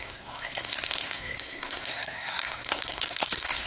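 Plastic wrapping crinkling in short bursts of crackles, busiest about two and a half seconds in, as hands handle a wrapped pack of Pokémon card sleeves from an Elite Trainer Box.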